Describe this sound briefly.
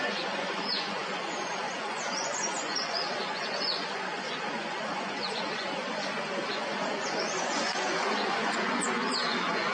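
Wild birds calling in the forest: many short, high chirps over a steady rushing background.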